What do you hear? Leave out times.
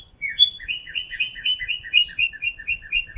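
A phone alarm with a birdsong tone.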